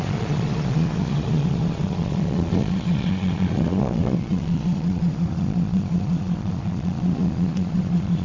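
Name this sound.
engine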